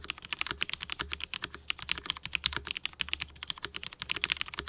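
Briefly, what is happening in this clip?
Rapid typing on a CM Storm QuickFire mechanical keyboard with a steel plate and lubed, retooled Cherry MX Black linear switches: a dense, continuous clatter of keystrokes.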